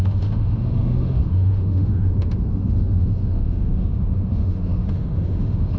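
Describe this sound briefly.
BMW 135i's N55 turbocharged inline-six and its road rumble heard inside the cabin as the car pulls onto the road and accelerates.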